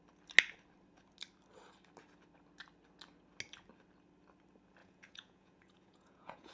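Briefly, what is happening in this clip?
Close-miked chewing and biting of fried potatoes, with crunching and wet mouth sounds, punctuated by sharp clicks of a metal fork against the frying pan.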